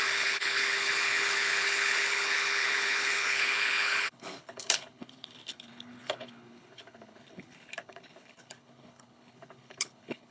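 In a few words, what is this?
heat gun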